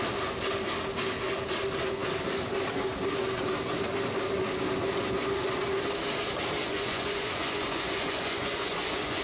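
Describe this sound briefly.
Narrow-gauge steam locomotive working along the track: its exhaust chuffs in a steady rhythm over a continuous drone, with wheels clattering on the rails.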